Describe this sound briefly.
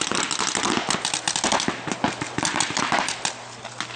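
Paintball markers firing in rapid volleys, a fast, dense stream of sharp pops from several guns at once.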